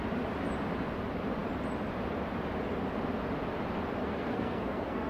Corral, Chili - AMB CHAIHUÍN LARGE OCEAN SHORE FAR AIRY MS MKH MATRICED
This is a recording up from a hill located in Chaihuín. Mics are pointed towards the ocean. I used Sennheiser MS microphones (MKH8050 MKH30) and a Sound Devices 633.
Región de Los Ríos, Chile